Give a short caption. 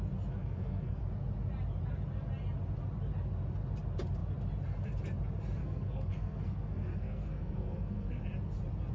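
Electric train running through a long rock tunnel, heard from the driver's cab: a steady low rumble of wheels on rail with scattered faint clicks.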